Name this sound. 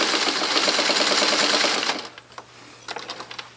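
sewing machine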